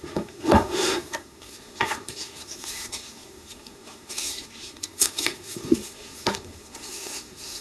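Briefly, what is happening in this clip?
Unboxing handling sounds: a cardboard watch box and its insert tray sliding, rubbing and tapping as the tray is lifted out and the watch is picked up, with scattered clicks and knocks.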